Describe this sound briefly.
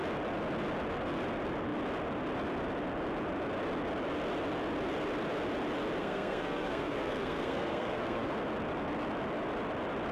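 Moscow metro 81-717.5 train running through a tunnel, heard inside the passenger car: a loud, steady rumble of wheels on rails and running gear.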